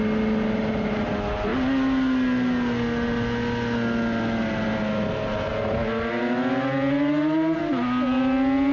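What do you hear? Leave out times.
Yamaha RD350 two-stroke twin engine in a Cagiva Mito race bike, being ridden hard on track. The pitch climbs as it accelerates, drops at each upshift, and falls away when the rider backs off, before climbing through the gears again.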